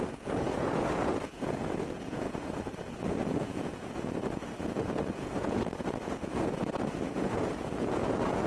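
Freefall wind rushing hard over a camera's microphone, swelling and dipping in uneven gusts.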